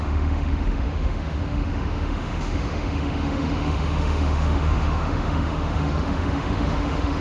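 Diesel railcar idling: a steady low rumble with a constant hum, under an even hiss.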